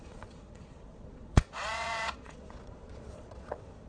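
Olympus 505 compact 35mm film camera firing: the shutter clicks once, then the camera's small motor whines for about two-thirds of a second, rising slightly in pitch as it winds the film on. A faint click follows near the end.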